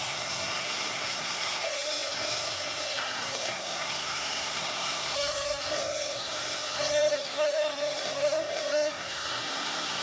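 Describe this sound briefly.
1325 CNC wood router cutting a pattern into a wooden sheet: its spindle and bit make a steady hiss of cutting.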